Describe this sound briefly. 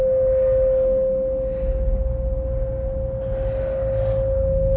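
A single steady pure tone, held without a break and gliding very slowly upward in pitch, over a low rumble with a few faint soft knocks and rustles.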